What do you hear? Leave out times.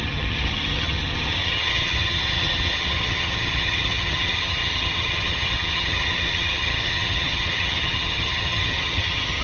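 Ultralight aircraft's engine and propeller running at low throttle while taxiing.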